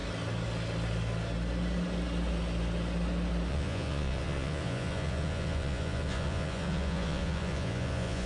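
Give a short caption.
Large radio-controlled Caterpillar excavator model running as it digs.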